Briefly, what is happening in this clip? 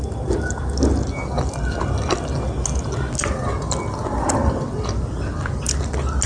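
Close-miked chewing and wet mouth sounds of someone eating rice and chicken curry by hand, with many small sharp clicks.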